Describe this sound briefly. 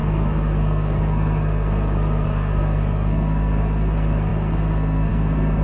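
Kubota compact tractor's diesel engine running steadily at a constant speed.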